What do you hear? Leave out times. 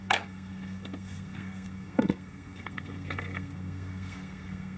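Metal parts of a power steering pump and a pulley-installer tool being handled.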